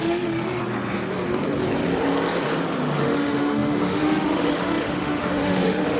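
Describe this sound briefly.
Race cars' engines running at full throttle around a short oval track.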